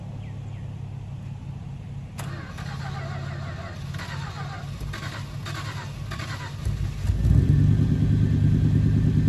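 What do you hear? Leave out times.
1969 Dodge D200 pickup's engine running while the truck creeps forward a short way.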